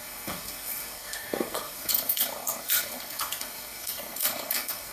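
Metal tablespoon clinking and scraping against a stainless steel mixing bowl as sugar is spooned in: a run of irregular clinks and clicks, the sharpest about three seconds in and just before the end.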